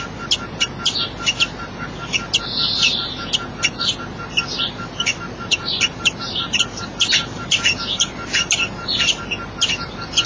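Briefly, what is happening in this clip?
Blackbird nestlings chirping in the nest.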